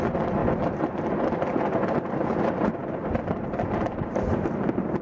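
Dense aerial fireworks barrage: a continuous rumble of overlapping bangs with many sharp crackles throughout.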